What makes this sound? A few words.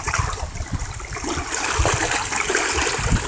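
storm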